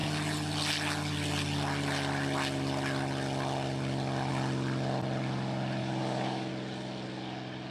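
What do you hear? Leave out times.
Propeller airplane flying past.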